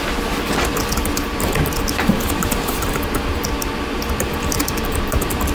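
Typing on a computer keyboard: irregular quick key taps over a steady electrical hum.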